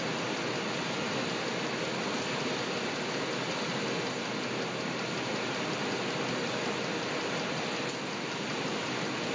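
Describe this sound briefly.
Steady, loud machinery noise from a robotic box-stacking cell and its powered roller conveyor, an even rushing din with a faint hum and a few light clicks.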